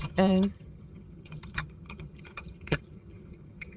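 Small clicks and taps of cosmetic items being handled in a makeup bag, with one sharper click about three seconds in.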